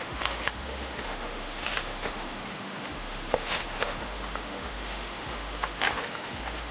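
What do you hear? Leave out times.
Plastic tabs of a fog-light bezel on a 2013 Ford Fusion's front bumper cover being pushed back and pried loose by hand: scattered clicks and snaps of plastic, over a steady high hiss.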